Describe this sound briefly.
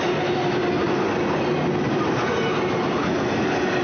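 Double-stack intermodal freight train's well cars rolling past close by.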